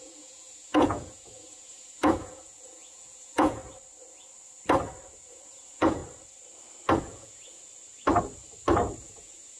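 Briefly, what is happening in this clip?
Hammer striking a timber beam of a wooden house frame.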